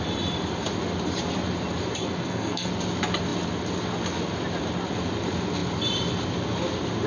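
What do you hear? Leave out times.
Steady roar of frying on a large iron tawa, with a constant low hum underneath and a few light clicks of a metal spatula against the griddle.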